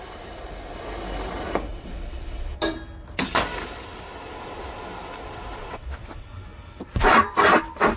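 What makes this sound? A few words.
welding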